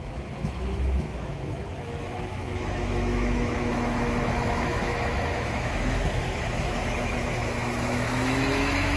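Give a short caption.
Transport for Wales Class 197 diesel multiple unit running close past.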